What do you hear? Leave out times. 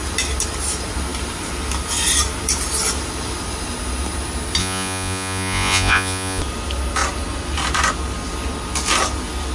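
Metal ladle scraping and clinking against a small metal bowl and a metal pot of broth, in irregular taps and scrapes.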